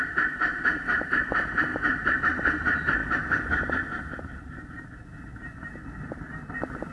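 Backyard model train running along its track: a steady rhythmic chuffing at about three beats a second, with sharp clicks of wheels over the rail. The chuffing fades about four seconds in, then comes back faintly.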